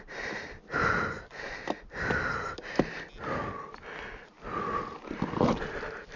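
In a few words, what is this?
breathing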